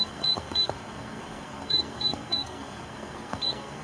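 Handheld iCarsoft i930 diagnostic scan tool beeping as its keypad buttons are pressed to scroll through menus: short high beeps, three quick ones, then three more, then a single one near the end.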